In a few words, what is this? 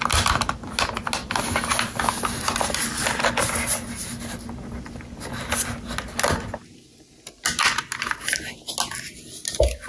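camera thumbwheel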